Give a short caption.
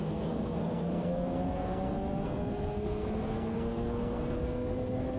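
Sport motorcycle engine heard from the rider's seat under wind rush.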